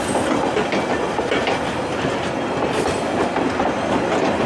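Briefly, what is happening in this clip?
Steam train's carriages rolling past, wheels clicking steadily over the rail joints.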